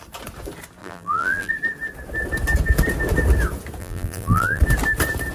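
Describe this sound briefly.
Homing pigeons cooing.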